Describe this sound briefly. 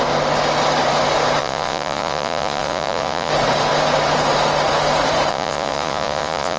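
Steady background hiss with an even low hum, unchanging throughout: the room tone of a recording microphone while nothing else happens.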